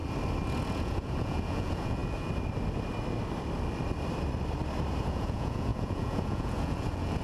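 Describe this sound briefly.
Yamaha XT500's single-cylinder four-stroke engine running steadily while the motorcycle rides along, mixed with wind rushing over the camera microphone.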